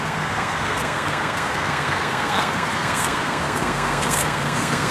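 School bus engine idling: a steady low hum under an even hiss.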